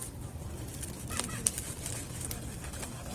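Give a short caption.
A large knife slicing through the crusted, crackling skin of a rotisserie-roasted porchetta: scattered crunchy crackles as the blade cuts.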